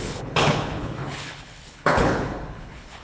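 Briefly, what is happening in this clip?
Heavy 6-gauge stranded electrical cable being pulled off its spool and dragged across a concrete floor.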